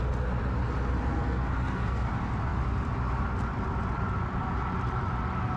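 Riding noise from an early-1970s Peugeot UJ-10 ten-speed bicycle on the move: a steady rush of wind and tyre noise with a deep rumble that eases after about two seconds, and a few faint light ticks.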